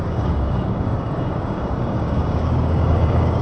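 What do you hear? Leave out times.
Busy city road traffic heard from a moving vehicle: a steady rumble of engines and tyres.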